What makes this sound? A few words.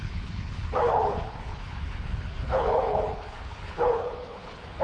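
dog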